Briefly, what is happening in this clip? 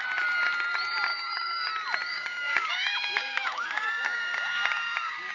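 Crowd of spectators cheering and shouting, many voices at once. It breaks out suddenly and stays loud throughout.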